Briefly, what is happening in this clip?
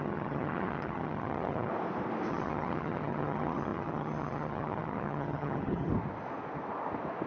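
Steady outdoor city background noise, a low rumble of distant traffic.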